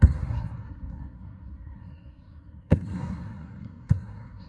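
Aerial firework shells bursting overhead: three sharp bangs, one just after the start, one near three seconds in and a quicker one about a second later. Each bang trails off in a drawn-out rumbling echo.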